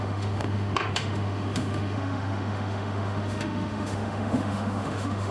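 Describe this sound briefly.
Small metal tooling clicking and clinking as an ER collet chuck and its collet are handled and assembled for a lathe tailstock, over a steady low hum.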